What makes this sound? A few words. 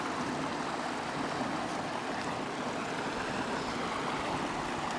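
flowing water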